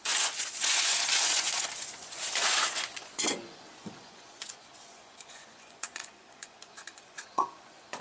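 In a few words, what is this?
wine pouring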